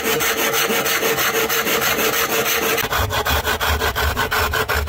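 Handsaw cutting through a wooden dowel with quick, even strokes, about six a second, faint.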